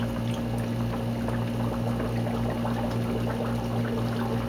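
Air bubbles rising and bursting through the algae in the open, lid-off box of a floating upflow algae scrubber, a steady fizzing gurgle, over a steady low hum.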